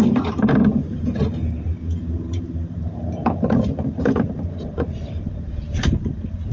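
Scattered knocks and clatter as a caught snook and a flexible fish ruler are handled against a kayak, over a steady low hum.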